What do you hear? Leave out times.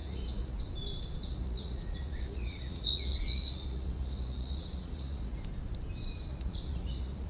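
Small garden songbirds calling and singing.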